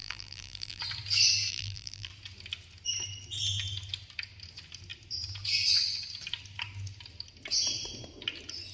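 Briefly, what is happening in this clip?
Oil sizzling and crackling steadily as avocado halves deep-fry.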